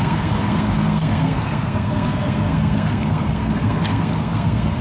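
Steady low rumbling background noise with a few faint, light clicks.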